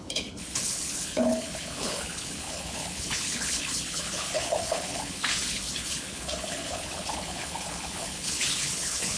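Kitchen tap running into a sink for about nine seconds, with scattered clinks and knocks of things being handled under the water. The tap is then shut off abruptly.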